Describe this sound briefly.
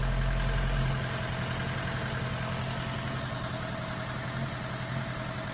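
Ford Focus 1.6 Zetec-SE four-cylinder petrol engine running at idle.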